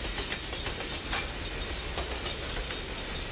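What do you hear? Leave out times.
Freight cars of a long manifest train, many of them empty woodchip gondolas, rolling past close by: steel wheels clicking steadily over the rail joints over a continuous rolling rumble.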